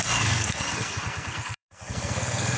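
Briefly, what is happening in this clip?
A motorcycle engine runs steadily close by as its front tyre rolls over and crushes plastic cups and bottles of liquid.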